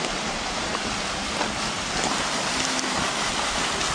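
Small waterfall: a steady rush of falling water.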